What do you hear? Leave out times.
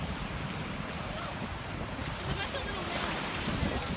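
Ocean surf washing up the beach, with strong wind rumbling on the phone's microphone.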